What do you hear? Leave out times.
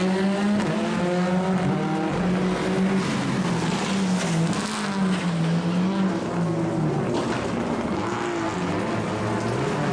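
Rally car engines revving hard, the pitch climbing and dropping again and again as the cars accelerate, shift gear and brake for the corners.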